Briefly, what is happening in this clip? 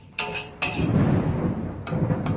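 Metal spatula scraping and clanking against a wok, with a low rough rumble of scraping underneath and a series of sharp ringing clinks, as the stir-fried rice is worked and scooped out.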